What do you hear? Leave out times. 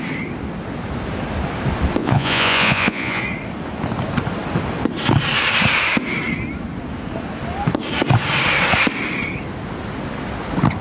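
Fireworks display firing continuously: a dense run of bangs and crackling.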